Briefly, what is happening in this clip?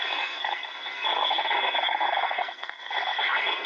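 Hitachi Hi-Phonic WH-888R portable radio tuned across the shortwave band: steady static hiss with crackles and fragments of signals.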